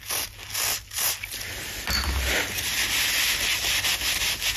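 A few short hisses of aerosol cleaner sprayed in bursts into a ratchet head, then a sharp knock about two seconds in, followed by a paper rag rubbing over the ratchet.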